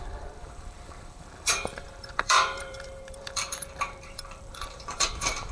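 Metal chain fastener on a field gate being handled: clinks and rattles of chain links against the metal gate fittings, with a sharp clank a little under two and a half seconds in and a faint metallic ring hanging on after it.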